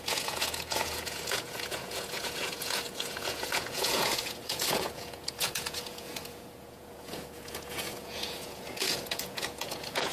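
Clear plastic packaging being handled and opened, crinkling and crackling with irregular sharp clicks, quieter for a couple of seconds past the middle and picking up again near the end.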